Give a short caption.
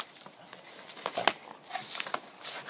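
Two dogs, a blue Staffordshire bull terrier and a brindle, mauling a plush toy tiger: a busy, irregular run of sharp scratches and clicks as they bite and tug at it.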